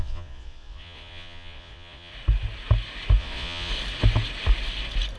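Mountain bike riding fast down a dirt trail, heard from the rider's helmet: a steady hiss of tyres on hardpack and rushing air, broken by a string of low thumps and knocks as the bike jolts over bumps.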